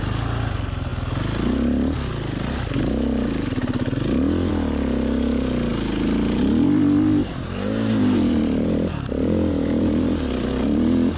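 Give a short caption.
Enduro motorcycle engine running under changing throttle.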